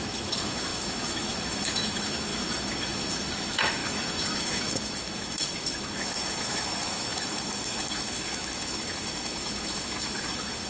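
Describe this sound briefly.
Sharp metal clicks from handling the slim center changer spindle of a Dual 1019 turntable as it is lifted out of the platter.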